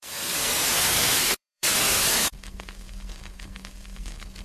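Analog TV static: a loud hiss, cut off by a brief silence and then back for about another second, giving way to a quieter hiss with faint ticks and a steady low hum. This is the sound of a satellite TV feed breaking up as it is overridden by a pirate signal.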